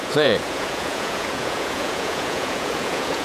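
Shallow river running over rocks and stones: a steady rushing of water.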